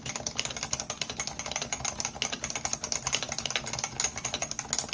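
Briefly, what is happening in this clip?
Fast continuous typing on a Leopold FC660C keyboard with Topre electrostatic capacitive switches and grey keycaps: a dense stream of key strokes.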